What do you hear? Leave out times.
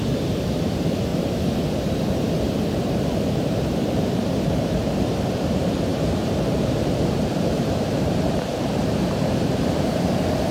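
Heavy winter storm surf breaking in several lines of whitewater and washing up the beach: a steady, unbroken low rush of waves.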